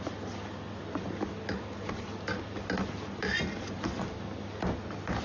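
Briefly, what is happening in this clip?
Silicone spatula scraping and knocking against a stainless steel mixing bowl while folding egg-yolk cake batter and whipped egg whites, heard as irregular clicks and taps.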